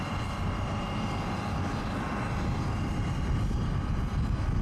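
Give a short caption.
Steady turbine whine and low engine hum around a parked Boeing 737-800 freighter on the ramp.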